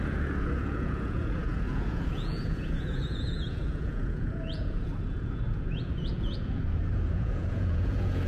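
Steady rumble of road traffic, with a small bird giving several short, rising chirps in the middle. Near the end a passing vehicle's engine grows louder.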